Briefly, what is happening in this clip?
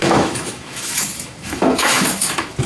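Hands rummaging in a cardboard shipping box, cardboard and packaging rustling and scraping.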